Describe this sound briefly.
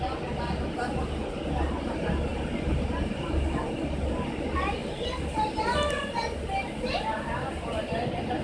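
Inside a city transit bus on the move.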